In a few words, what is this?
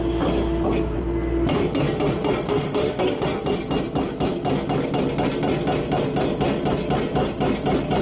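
hydraulic breaker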